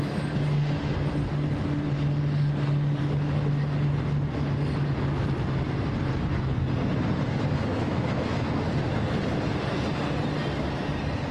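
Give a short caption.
Loaded intermodal freight cars of a BNSF train rolling steadily past on the rails.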